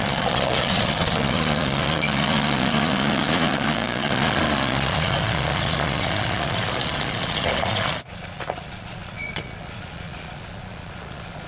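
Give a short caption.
Dodge M886 CUCV truck's V8 engine working under load off-road.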